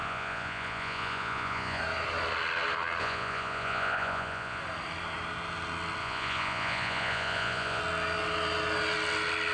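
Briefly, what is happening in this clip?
Electric RC helicopter (Align T-Rex 550) and RC planes in flight, their motors and rotors whining steadily.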